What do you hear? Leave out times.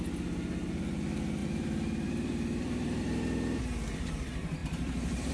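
Chevy 350 V8 in a 1979 Jeep CJ-5 pulling the Jeep along a wet dirt track, heard from inside the cab.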